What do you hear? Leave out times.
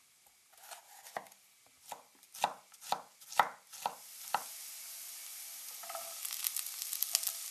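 Kitchen knife chopping a red bell pepper on a wooden cutting board.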